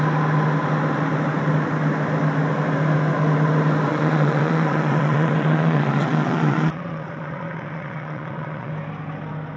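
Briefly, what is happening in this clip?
John Deere 200LC excavator's diesel engine running steadily at an even speed, a constant low hum.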